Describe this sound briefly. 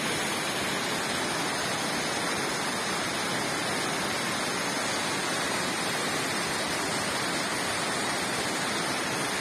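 Cascade waterfall falling steadily.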